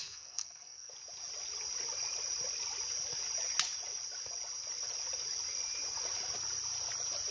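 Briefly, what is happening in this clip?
A steady, high-pitched drone of insects over a trickling stream. A few sharp cracks and snaps cut through it, from thin sticks being worked by hand.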